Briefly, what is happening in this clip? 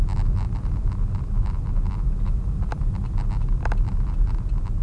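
Road and engine noise inside a moving car's cabin, picked up by a dashboard camera: a steady low rumble.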